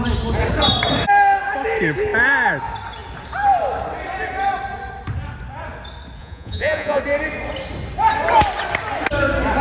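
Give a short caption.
Basketball bouncing on a hardwood gym floor during play, with players' shouts and voices echoing in the large hall.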